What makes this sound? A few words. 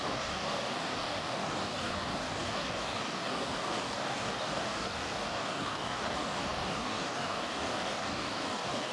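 waterfall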